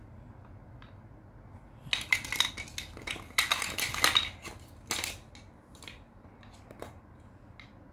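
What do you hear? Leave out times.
Hard rectangular toy blocks clicking and clattering against one another as they are picked up and set down.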